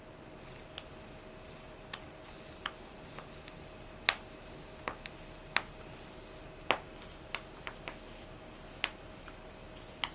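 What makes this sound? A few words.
clicks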